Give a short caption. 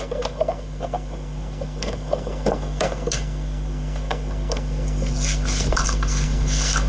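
Clicks, scrapes and light rattles of a USB flash drive being handled and plugged into a video recorder's USB port, over a steady low hum.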